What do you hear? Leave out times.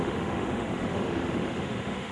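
Wind buffeting the camcorder microphone.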